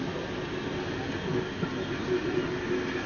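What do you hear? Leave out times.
Train of vintage passenger coaches rolling past, wheels clicking over the rail joints with a steady faint squeal on the curve.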